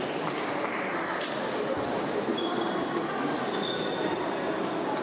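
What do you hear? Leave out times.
Table tennis balls clicking off bats and tables in quick, irregular strikes over a steady din in the hall.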